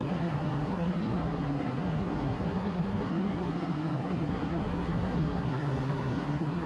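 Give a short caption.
Steady traffic noise from a congested street of slow-moving cars, vans and motorcycles: a continuous rumble of engines and road noise.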